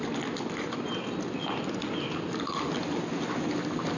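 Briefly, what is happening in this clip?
Rat terrier eating dry kibble from a plastic bowl.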